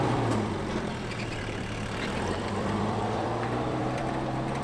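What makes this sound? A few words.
truck engine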